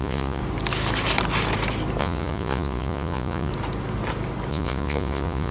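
A person chewing a mouthful of food, with soft crunching that is strongest about a second in, over a steady low hum.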